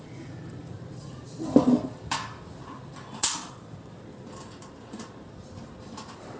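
Metal clicks and clinks of small screws, nuts and bolts being handled and fitted to the metal mounting bracket on the back of a satellite dish. A few sharp knocks come one and a half to three and a half seconds in, followed by lighter ticking.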